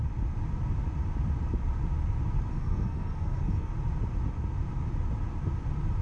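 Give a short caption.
Steady rush of a car's A/C blower pushing air out of the dash vent, over the idling engine.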